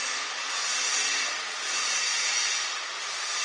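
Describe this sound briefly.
A steady hiss that swells and fades slowly.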